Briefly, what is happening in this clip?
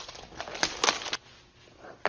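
Cardboard knife box handled on a wooden cutting board. A run of scraping and rustling as it is slid and picked up.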